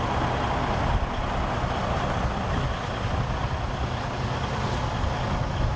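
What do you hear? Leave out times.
Freightliner Cascadia's Detroit diesel engine idling steadily.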